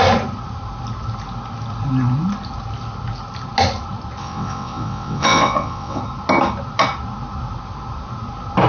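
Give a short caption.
Wooden spatula knocking against a nonstick frying pan while stirring pieces of lamb heart and offal, about six sharp knocks spread out, over a steady hum.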